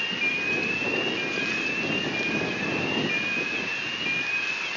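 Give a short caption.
Low rumble of a VL80S electric locomotive and its passenger train approaching from a distance.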